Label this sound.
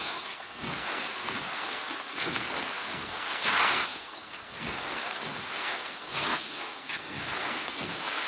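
winnowing fan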